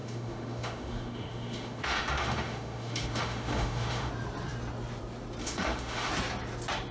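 Oven door of an electric range being opened and a metal baking sheet of cookie dough handled onto the oven rack: one sharp clunk about one and a half seconds in, then several lighter knocks and clicks.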